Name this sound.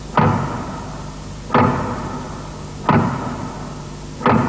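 percussive hit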